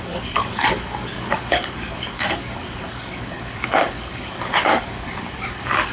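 German Shepherd crunching a raw frozen chicken foot: short, sharp crunches at irregular intervals, roughly one a second, the loudest two a little past the middle.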